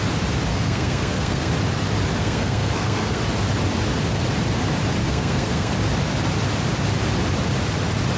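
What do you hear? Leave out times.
Horseshoe Falls at Niagara: a loud, even, deep rush of the falling water, heard from a tunnel portal directly behind it.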